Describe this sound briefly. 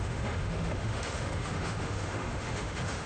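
Steam locomotive running.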